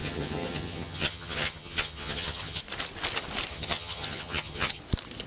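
Torn paper slips rustling and crinkling in quick, irregular crackles as a hand rummages among them inside a wrestling mask to draw one out.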